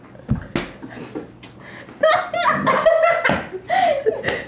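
People laughing and snickering, with two sharp knocks about half a second in.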